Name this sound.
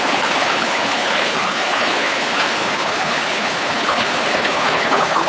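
rain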